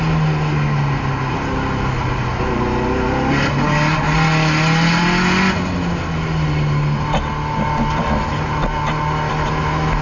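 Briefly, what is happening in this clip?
Nissan S13's turbocharged SR20DET four-cylinder engine driven hard on a lap of a race circuit, its pitch climbing as it revs up and dropping sharply at each gear change, several times over.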